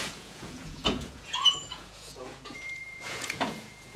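Soft scattered knocks and rustling in a small room as a door or cupboard is opened and someone moves about handling things.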